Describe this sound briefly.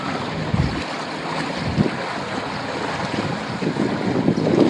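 Water churning and lapping in a propeller's wash behind a wooden sailing ship.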